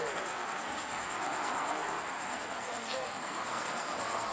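Insects chirping: a steady, high-pitched, rapidly pulsing trill, with a faint murmur of distant voices underneath.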